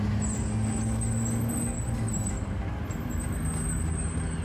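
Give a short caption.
Road traffic: a vehicle engine running steadily.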